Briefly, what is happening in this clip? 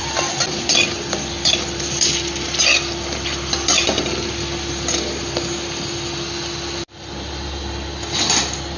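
Pani puri shells sizzling steadily as they deep-fry in hot oil in a metal wok.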